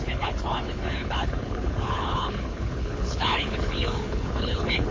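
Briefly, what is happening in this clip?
Inside the cabin of a Toyota LandCruiser Troop Carrier driving along beach sand: a steady low rumble of engine and tyres with road and wind noise.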